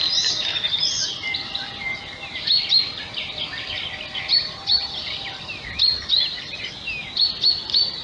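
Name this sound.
frog and birds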